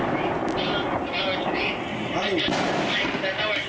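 Continuous crackle of heavy gunfire in a firefight: many rapid shots running together, with voices mixed in.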